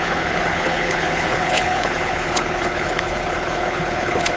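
Steady mechanical hum, like an idling vehicle engine, with a few faint light clicks over it.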